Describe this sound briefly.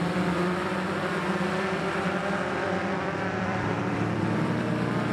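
Several dirt-track race cars' engines running together as they lap the oval, their notes rising and falling as they pass.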